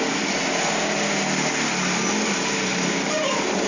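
Steady whir of an electric ceiling fan running, heard as an even background noise.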